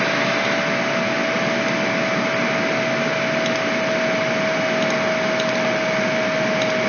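Steady background hiss of the recording with a faint steady hum tone, and a few faint clicks.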